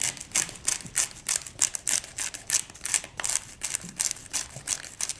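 Hand-turned pepper mill grinding peppercorns: a steady run of short crunching clicks, about three or four a second, as the grinder is twisted back and forth.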